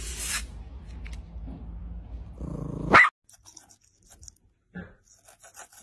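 Air hissing out of a balloon for about a second, then a small dog's loud rising bark that cuts off abruptly. After that, short, soft repeated scrubbing strokes of a toothbrush on a dog's teeth.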